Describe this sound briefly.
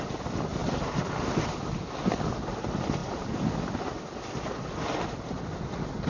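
Wind rushing over an action camera's microphone while sliding down a groomed ski run at about 15 mph, mixed with the hiss and scrape of sliding on packed snow.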